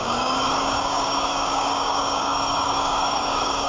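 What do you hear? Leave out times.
Electric drill driving a high-speed-steel split-point twist bit into thick stainless steel plate, its motor whine over a steady cutting sound.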